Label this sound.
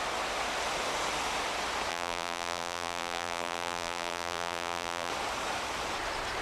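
surf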